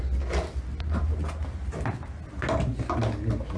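Paper cup rustling and clicking as a ring-tailed lemur noses into it and handles it on wood shavings: a few irregular short clicks and scrapes, the sharpest nearly three seconds in.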